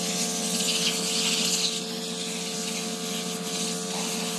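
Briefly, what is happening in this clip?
Honda-engined Mi-T-M pressure washer running steadily, its engine hum under the hiss of the high-pressure water jet.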